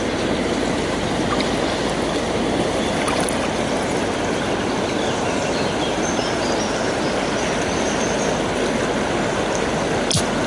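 River water flowing over a shallow stony bed, a steady even rush. Near the end there is one sharp click, and then the water gets louder and closer.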